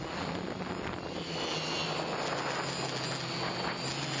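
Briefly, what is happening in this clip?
Multirotor drone's electric motors and propellers whirring, heard close up from the onboard camera: a steady hum under a rushing noise.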